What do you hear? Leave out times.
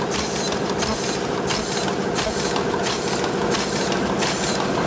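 Paper cup making machine running.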